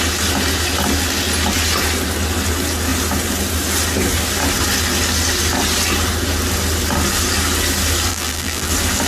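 Diced chicken and chopped onion sizzling in oil in a nonstick pan, nearly cooked through, with a spatula stirring and now and then scraping or tapping the pan in a few faint ticks.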